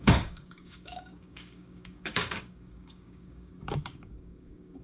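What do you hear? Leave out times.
Metal utensils clattering in a kitchen drawer and sharp clicks and knocks as a glass beer bottle's cap is pried off with a bottle opener.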